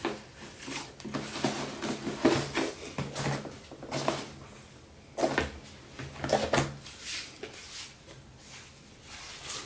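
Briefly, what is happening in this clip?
Cardboard gift boxes handled on a tabletop and a gift ribbon untied: scattered knocks, taps and rustles of cardboard and ribbon, over a steady low hum.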